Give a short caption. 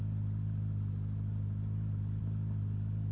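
Ferrari F8 Tributo's twin-turbocharged V8 idling steadily at an even pitch, with no revving.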